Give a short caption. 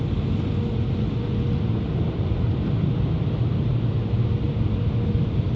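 AVW tunnel car wash heard from inside the car: a steady low rumble of the wash machinery, with water spraying and brushes on the glass and body.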